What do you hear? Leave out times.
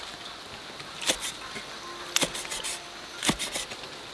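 Chinese cleaver chopping on a thick wooden chopping block.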